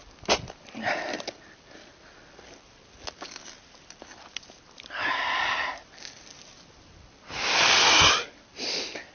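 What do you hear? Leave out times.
A man breathing hard and puffing from the effort of digging.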